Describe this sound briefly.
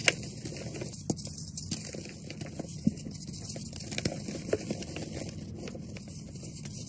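Star-shaped blocks of reformed gym chalk being squeezed and crumbled in bare hands: a steady dry crunching and crumbling of chalk, with a handful of sharp snaps as pieces break off.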